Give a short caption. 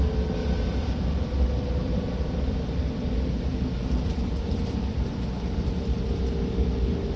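Seibu Ikebukuro Line Red Arrow limited express train running, heard from inside the passenger car: a steady low rumble with faint tones that drift slowly up and down in pitch.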